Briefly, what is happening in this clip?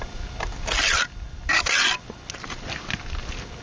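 Steel mason's trowel spreading and scraping mortar along the top edge of a concrete block, in four or so short scraping strokes.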